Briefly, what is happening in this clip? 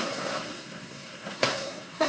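Razor MX350 electric mini dirt bike's chain-driven motor whirring in about six short, uneven surges as the throttle is worked in tight turns.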